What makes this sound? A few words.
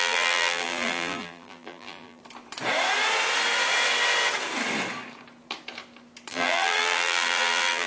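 engine starter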